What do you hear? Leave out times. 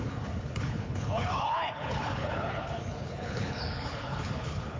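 Basketball bouncing on a wooden-floored indoor court in a large sports hall.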